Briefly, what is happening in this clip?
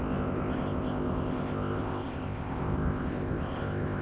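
KTM 250 motocross bike's engine running hard under the rider, its pitch climbing and falling again and again as the throttle opens and closes around the track.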